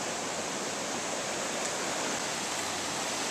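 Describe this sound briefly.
Steady rushing of a flood-swollen river, fast water churning into white water after heavy storm rain.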